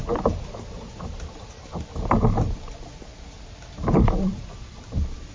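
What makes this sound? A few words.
kayak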